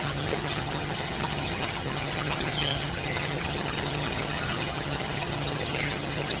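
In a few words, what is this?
water pump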